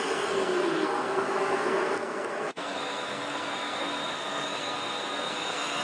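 A West Midlands Railway train running alongside a platform, wheels and engine rumbling with a tone that falls away. It cuts off suddenly to a Class 350 Desiro electric multiple unit standing at a platform, its electrical equipment giving a steady whine of several high tones, with another tone joining near the end.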